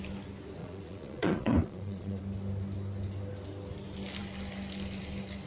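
Onion and garlic sizzling faintly in oil in a wok, with a low steady hum underneath. About a second in come two sharp knocks in quick succession, the loudest sounds here.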